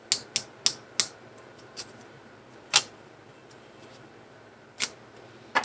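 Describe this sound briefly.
A deck of tarot cards being handled and a card pulled out.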